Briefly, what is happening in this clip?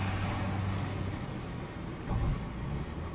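Car cabin noise while driving on a city road: steady low rumble of engine and tyres, with a few short horn toots from traffic and several sharp knocks along the way.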